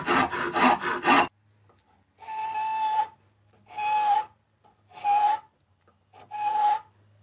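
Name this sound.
file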